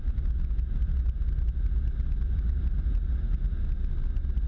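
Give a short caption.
Automatic car wash running over a car: a steady low rumble of the wash machinery and water as the overhead brush passes over the roof.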